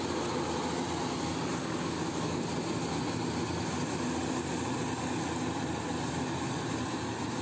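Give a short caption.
Yanmar AW70GV crawler combine harvester running steadily and loud as it cuts rice, a continuous engine-and-machinery drone with no breaks.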